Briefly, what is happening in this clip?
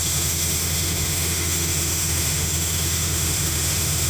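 A boat motor running steadily, a constant low hum with no change in pitch.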